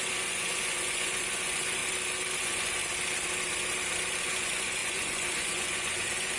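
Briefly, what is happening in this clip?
Hyundai Elantra's freshly overhauled four-cylinder petrol engine idling steadily and smoothly.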